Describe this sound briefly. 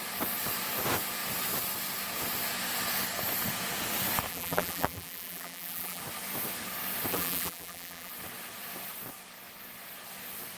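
High-pitched hissing sound from a highly directional speaker, its level flickering and wavering as hot air from a heat gun blown across the beam bends the sound away, over the heat gun's blower noise.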